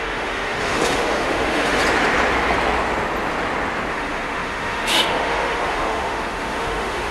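Traffic at a busy city intersection: cars passing through with steady tyre noise and engine hum, swelling for a couple of seconds about a second in. A brief high-pitched squeak cuts through about five seconds in.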